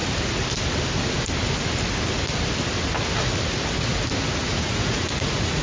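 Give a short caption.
Wood fire burning in a metal campfire stand: a steady hiss with about seven sharp crackling pops at uneven intervals.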